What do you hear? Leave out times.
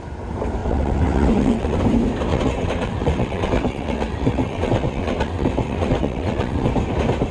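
Express train with an electric locomotive and passenger coaches passing close by at speed. The wheels clatter over the rail joints in a dense, rapid run of clicks under a steady rumble.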